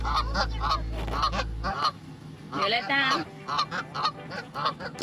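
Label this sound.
goose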